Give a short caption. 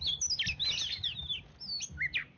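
Oriental magpie-robin (kacer) singing loudly and without a break: a fast run of varied whistles, chirps and slurred glides.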